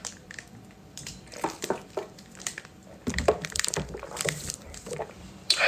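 Small, scattered mouth clicks and lip noises from a person close to the microphone, ending in a short breathy puff of air near the end.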